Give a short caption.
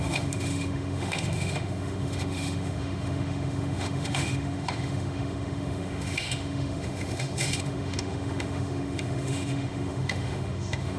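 Kitchen knife chopping onion on a ceramic plate: irregular sharp clicks and taps as the blade strikes the plate, over a steady low hum.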